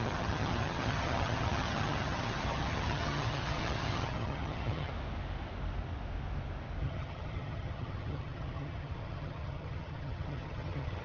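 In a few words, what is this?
ocean waves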